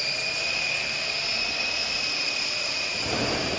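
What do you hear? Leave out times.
ArtTech UFO four-channel coaxial RC helicopter in flight: a steady high-pitched whine from its battery-powered rotors.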